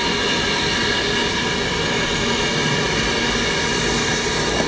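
BR Standard Class 4MT steam locomotive standing or just easing forward, giving off a steady hiss of steam.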